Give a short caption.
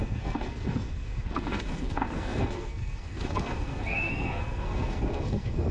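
Wind buffeting the microphone while a downhill mountain bike rattles and clatters over a rough dirt trail at speed. Five short, high squeaks cut through the noise.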